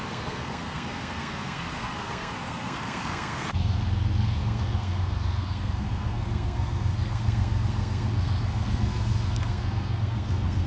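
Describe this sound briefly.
Diesel-electric freight locomotives of a Union Pacific train running, a steady low rumble.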